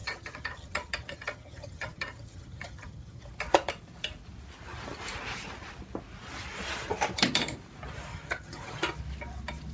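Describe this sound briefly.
Ratchet wrench clicking in short runs while the bolts of the heat shield behind the turbos of a BMW N54 engine are worked loose, with scattered metal clicks and knocks from the tool in the tight space.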